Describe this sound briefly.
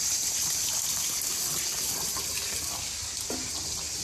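Chorus of cicadas: a continuous high-pitched shrill buzz without break.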